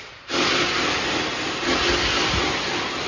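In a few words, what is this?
power drill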